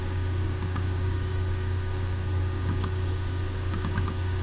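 Computer mouse clicking a few times, faint, some clicks in quick pairs, over a steady low electrical hum.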